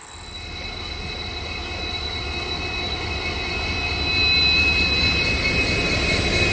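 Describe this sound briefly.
Vande Bharat Express electric train set running past.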